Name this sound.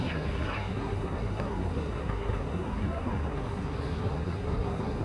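ambience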